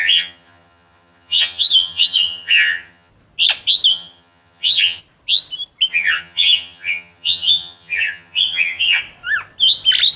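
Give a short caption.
Black-collared starling singing.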